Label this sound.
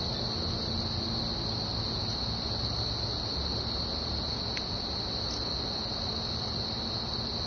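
insects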